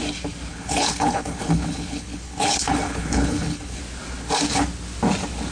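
Scissors snipping short cuts into a plastic tarp: three loud snips roughly two seconds apart, with a few fainter ones between.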